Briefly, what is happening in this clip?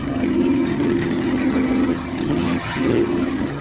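Dirt bike engine running on a trail under changing throttle.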